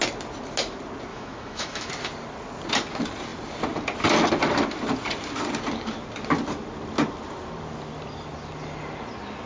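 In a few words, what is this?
computer case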